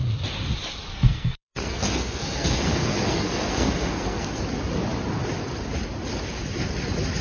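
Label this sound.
waves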